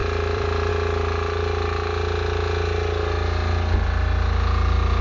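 Diesel generator running steadily after being restarted, its fuel supply restored by a newly changed priming pump. One short knock sounds about four seconds in.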